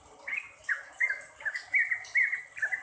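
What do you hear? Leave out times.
Yellow-vented bulbul singing.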